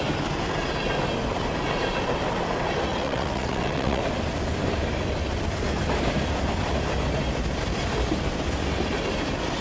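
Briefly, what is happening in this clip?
Cars of a CSX mixed freight train (boxcars, covered hoppers, tank cars) passing close by, their steel wheels rolling over the rails in a loud, steady noise throughout.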